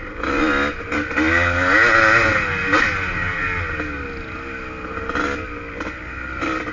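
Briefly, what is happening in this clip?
1985 Yamaha IT200's single-cylinder two-stroke engine running hard, its pitch rising and falling again and again as the throttle opens and shuts. Frequent knocks and rattles come from the bike jolting over rough ground.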